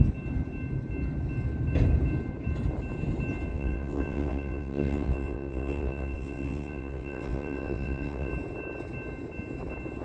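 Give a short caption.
Freight train cars (multilevel autoracks) rolling past with a steady rumble of wheels on rail.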